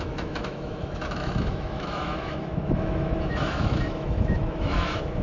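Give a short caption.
Case TV450 skid steer's diesel engine running steadily under load.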